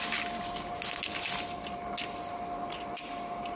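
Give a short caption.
Steel balls and plastic spacer blocks clicking and knocking as they are pushed by hand into the raceway of a slewing bearing, with several short rustling swishes and a steady high hum throughout.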